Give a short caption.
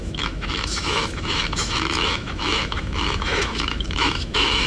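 Close, quiet chewing of dry cornstarch: a continuous fine squeaky crunching full of small crackles as mouthfuls are ground between the teeth.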